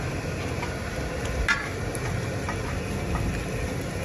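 Metal spatulas scraping and clinking on a large flat metal griddle while stir-frying pad Thai, with two sharp clinks, one a little under two seconds in and one near the end, and a few lighter taps between. A steady low rumble runs underneath.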